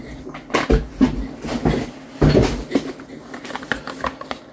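Handling noise as items are taken out of a box: plastic packaging crinkling and things bumping, heard as a string of short, irregular rustles and knocks.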